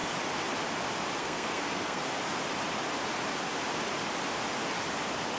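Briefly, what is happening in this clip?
Steady rush of whitewater rapids, a river pouring over and around boulders.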